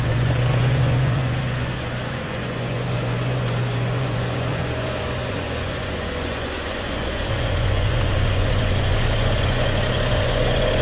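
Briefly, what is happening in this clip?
2011 BMW 335i's 3.0 L turbocharged inline-six idling steadily.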